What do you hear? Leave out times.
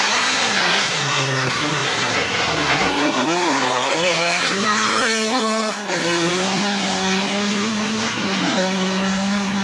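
Mitsubishi Lancer Evolution rally car's turbocharged 4G63T four-cylinder engine running hard on a gravel stage.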